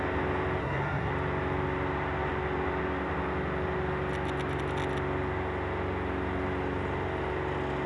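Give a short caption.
An engine running steadily at constant speed.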